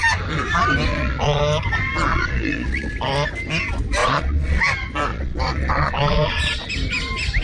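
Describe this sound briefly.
A group of domestic geese honking and calling, many short calls overlapping and repeating over a low steady rumble.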